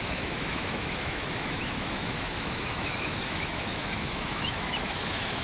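Falling water of a large waterfall: a steady, unbroken rush of water noise.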